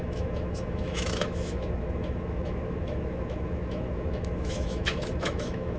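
Paper rustling as the pages of a thin instruction booklet are handled and turned: short crackles, a cluster about a second in and more near the end, over a steady low hum.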